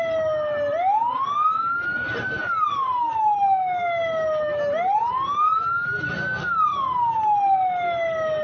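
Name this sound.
siren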